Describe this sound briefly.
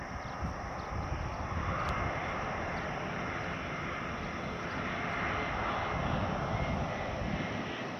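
Airbus A321neo airliner's turbofan engines on landing approach.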